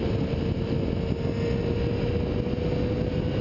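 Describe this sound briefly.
Motorcycle cruising at highway speed: a steady engine drone under heavy wind rush on a helmet-mounted camera.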